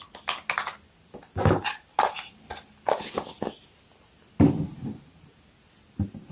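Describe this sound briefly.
Phone box and packaging being handled and opened: irregular crinkling and tearing with sharp clicks and knocks, in short bursts.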